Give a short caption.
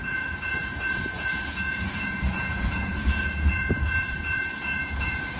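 BNSF coal train's aluminum gondola cars rolling slowly past: a steady low rumble of the wheels with irregular clicks and clunks, over a continuous high-pitched squeal that holds one pitch throughout.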